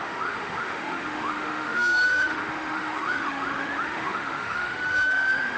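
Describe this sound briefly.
Emergency vehicle siren in a fast yelp.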